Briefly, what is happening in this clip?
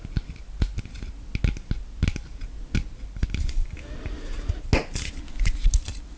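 Fingernails tapping and scratching on a metal aerosol can of spray cream, close to the microphone: a fast, irregular run of sharp taps.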